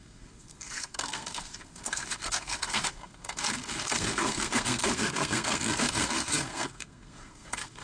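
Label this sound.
rustling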